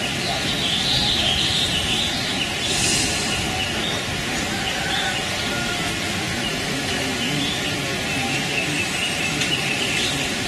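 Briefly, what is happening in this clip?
Outdoor ambience with small birds chirping and twittering on and off, over a steady background hiss.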